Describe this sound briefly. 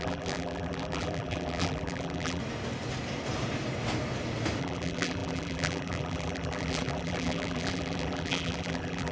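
Oil tank wagons of a freight train rolling past, their wheels clicking steadily over the rail joints.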